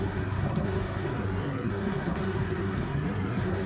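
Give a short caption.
Aerosol rattle can of primer hissing in several on-off spray bursts.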